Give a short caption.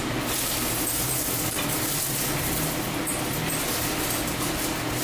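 Metal fork clinking and scraping against a plate while cutting food, with a few sharp clinks.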